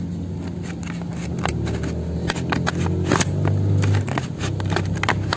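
Clear plastic blade case being worked off a wood chisel: a run of irregular plastic clicks, snaps and crackles as the steel blade slides out.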